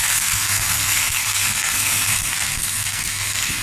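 Clams and freshly added oyster sauce sizzling in a hot metal wok, a steady frying hiss with a few faint clicks.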